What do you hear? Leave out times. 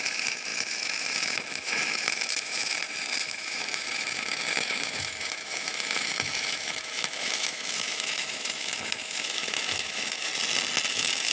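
Stick-welding arc crackling and hissing steadily.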